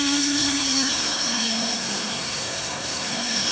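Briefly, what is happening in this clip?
Electric drill running and boring holes through a soft aluminum motor mount.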